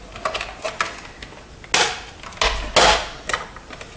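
Hands handling the plastic case of a Timex Sinclair 1000 computer and working at its plugged-in cable: a series of sharp clicks and knocks, the loudest about two and three seconds in, the last of these with a dull thump.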